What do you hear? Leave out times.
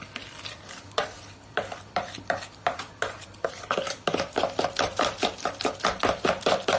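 Hand whisk beating runny cake batter in a bowl.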